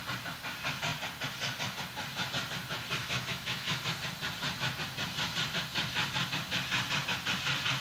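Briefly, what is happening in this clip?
Victorian Railways K class 2-8-0 steam locomotive K153 approaching, its exhaust chuffing in a rapid, steady beat that starts faint and grows steadily louder.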